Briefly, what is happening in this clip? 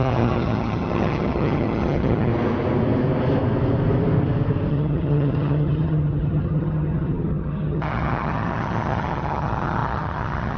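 Twin-engine jet airliner engines climbing away overhead, with sweeping, phasing tones in the noise.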